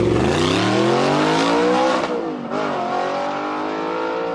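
Audi R8 accelerating hard away, its engine revs climbing through a gear. There is a quick upshift about two seconds in, then the engine pulls again.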